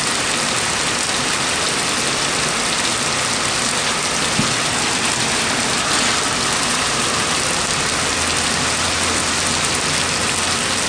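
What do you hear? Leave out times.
Heavy rain falling steadily: an even, unbroken hiss of many drops.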